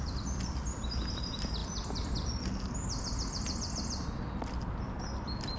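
Songbirds singing, with a run of rapid high trilled notes through the middle, over footsteps on a soft dirt path, which give regular soft clicks. A steady low rumble sits underneath.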